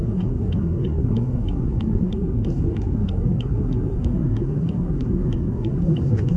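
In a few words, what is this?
car engine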